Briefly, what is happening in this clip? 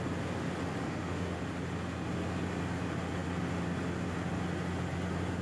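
A DHC-3 Turbine Otter's GE H80 turboprop engine and propeller in flight, heard inside the cockpit: a loud, steady low drone with no change in power.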